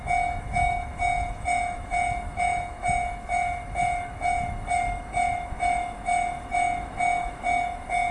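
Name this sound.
level crossing bell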